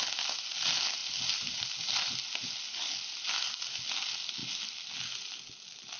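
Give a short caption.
Ground pork, mushrooms and raw rice sizzling in a small pot while a wooden spatula stirs and scrapes them.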